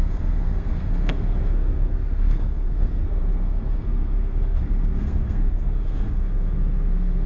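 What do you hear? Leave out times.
Ride inside a double-decker bus.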